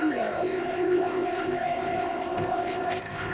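A voice shouting one long, high, held call that lasts about three and a half seconds and breaks off near the end, over other shouting voices.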